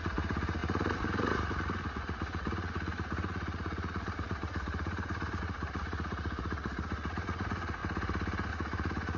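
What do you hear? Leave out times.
Motocross bike engine idling steadily just after being kick-started.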